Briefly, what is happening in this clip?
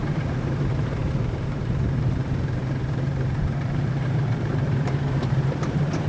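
Speedboat engine running with a steady low hum under wind and water rushing past.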